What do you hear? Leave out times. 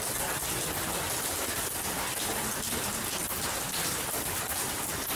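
Steady rain falling, an even hiss dense with the patter of individual drops, used as the backdrop track of a subliminal recording.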